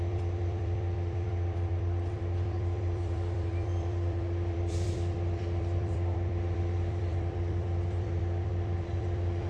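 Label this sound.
diesel locomotive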